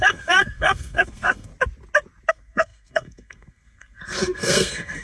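Women laughing hard: a run of about ten short rhythmic 'ha' pulses, about three a second, fading away over three seconds, then after a short pause a breathy, wheezing laugh.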